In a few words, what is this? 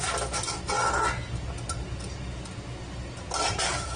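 spoon and pot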